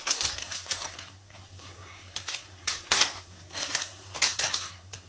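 Clear plastic packaging wrap being pulled and handled, crinkling and rustling in irregular crackly bursts, over a steady low hum.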